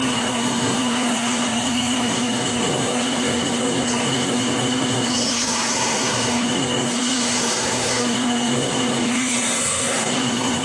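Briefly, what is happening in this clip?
Wood lathe running with a steady motor hum while a hand-held turning tool cuts the spinning hickory blank.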